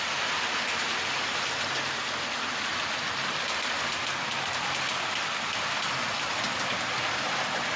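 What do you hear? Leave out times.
Model trains running on the layout's track: a steady whirring rumble of wheels and motors.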